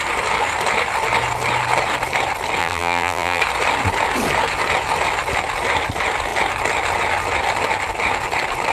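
1Zpresso K-Plus manual hand grinder being cranked steadily, its burrs crunching through whole coffee beans in a continuous grinding rattle.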